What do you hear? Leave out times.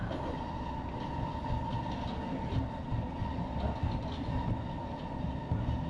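Singapore MRT train running on an elevated track, heard from inside the carriage: a steady rumble of wheels and car body.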